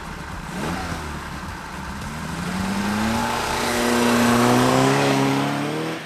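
Austin 7 racing special's small four-cylinder engine accelerating as the car pulls away, its pitch climbing steadily and loudest about four and a half seconds in, then fading as the car drives off.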